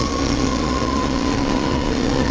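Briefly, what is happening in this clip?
Volvo B7TL double-decker bus under way, heard from the upper deck: steady engine and road rumble.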